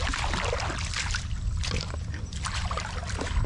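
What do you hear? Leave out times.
Feet wading through shallow muddy water.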